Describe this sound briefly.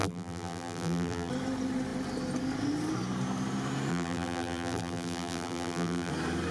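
Engine of an off-road 4x4 heard from inside the cab while it drives a rough track, its pitch rising and falling with the throttle.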